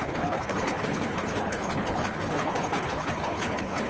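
Atlas horizontal stationary steam engine running steadily, with a continuous clatter of small clicks and knocks from its moving parts and the belts it drives.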